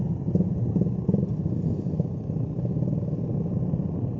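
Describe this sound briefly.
Motorcycle engine running steadily while riding along the road, with a dense low drone and rushing noise over the microphone.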